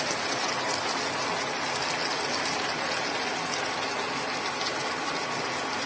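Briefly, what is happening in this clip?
Stir-fry sauce sizzling and bubbling in a frying pan as it reduces and thickens: a steady crackling hiss.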